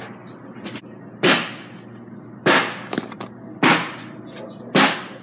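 Four sharp knocks, evenly spaced a little over a second apart, each dying away quickly, over a faint low hum.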